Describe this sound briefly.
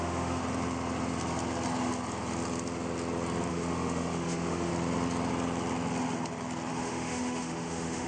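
Craftsman push mower's Honda single-cylinder four-stroke engine running steadily while cutting long grass and weeds.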